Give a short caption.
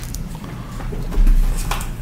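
Scattered rustling, crinkling and soft clicks of trading cards and card-box packaging being handled, over a steady low hum.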